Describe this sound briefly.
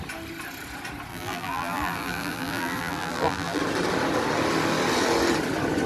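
Motorcycle riding along a city street.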